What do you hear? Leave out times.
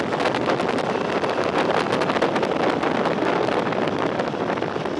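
Motorcycle riding at road speed, a steady rush of wind and road noise over the microphone with the engine running beneath; the rush eases somewhat as the bike slows into town.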